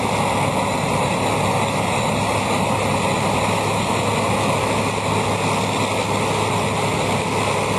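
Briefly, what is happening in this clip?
New Holland CX840 combine harvester running steadily at working speed while threshing maize: an even engine hum under a constant rushing noise.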